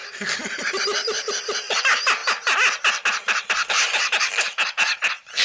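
People laughing hard and breathlessly, a fast run of loud, breathy laughs with no pause.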